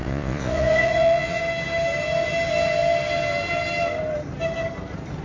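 A narrow-gauge locomotive's whistle sounds one long blast of about three and a half seconds, then a short toot about a second later.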